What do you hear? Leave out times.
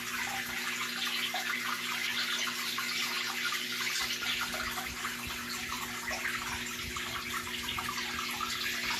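Aquarium filter water trickling and splashing steadily into a freshwater tank, over a steady low hum from the filter and pump motors.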